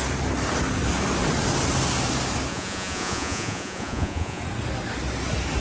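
Heavy storm surf breaking and washing on the shore, a steady rushing wash that is loudest in the first half.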